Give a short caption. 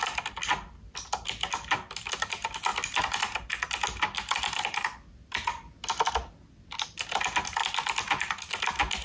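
Fast typing on a typewriter-style mechanical keyboard with round retro keycaps: rapid runs of key clicks and clacks, broken by short pauses.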